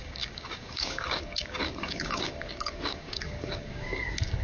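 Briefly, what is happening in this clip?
A person biting and chewing a small, crisp apple-like fruit with a seed, giving irregular crunches and clicks close to the microphone.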